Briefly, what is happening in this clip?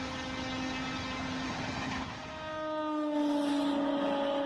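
Train horn held long and steady over the rumble of a passing train.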